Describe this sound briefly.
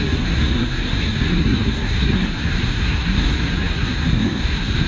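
Single-engine float plane in flight, heard from a camera mounted outside on its fuselage: a steady engine and propeller drone mixed with heavy wind rush on the microphone, unchanging throughout.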